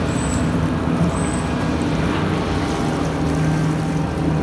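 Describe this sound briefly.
Small waves lapping and trickling on a sandy lakeshore over a steady low hum, with a few faint, short high chirps scattered through.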